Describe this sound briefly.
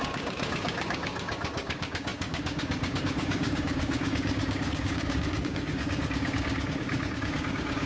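Vintage tractors driving uphill past one after another, their engines running throughout.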